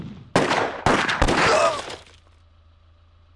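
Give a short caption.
A car collision in a film soundtrack.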